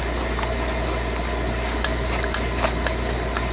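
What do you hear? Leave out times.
Domestic cat grooming, licking its front paw: irregular soft wet clicks of the tongue on the fur.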